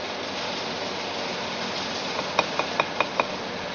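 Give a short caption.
Metal spoon clinking against a dinner plate.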